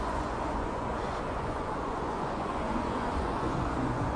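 Steady town-centre street background of road traffic, an even hum with no single sound standing out.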